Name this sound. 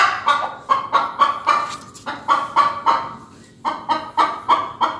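chicken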